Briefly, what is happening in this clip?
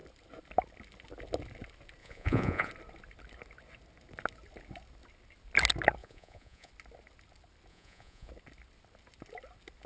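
Muffled underwater water noise heard through a diving camera's housing while swimming.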